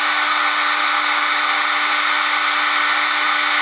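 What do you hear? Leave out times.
Electric heat gun running steadily, its fan blowing hot air as an even rushing noise with a constant hum, shrinking sealant-lined heat-shrink tubing over a soldered wire splice.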